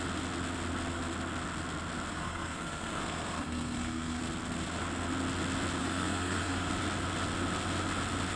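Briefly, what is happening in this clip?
Model aircraft's motor and propeller running steadily, heard up close through its onboard camera, a continuous hum with an even tone.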